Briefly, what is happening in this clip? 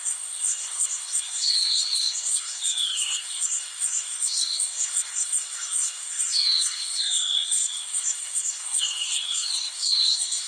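Insects chirring in a high, steady, evenly pulsing chorus.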